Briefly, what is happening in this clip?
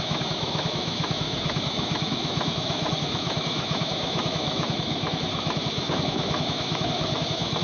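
5-inch gauge Polly Trojan live-steam locomotive, fitted with a Kordina exhaust, working along under steam with a rapid, even beat from its exhaust and its wheels running on the rails.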